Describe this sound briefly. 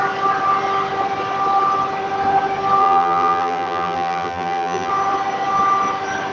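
Large circular saw running with a steady whine while it cuts pieces of balsa wood, a higher tone coming and going several times over the steady one.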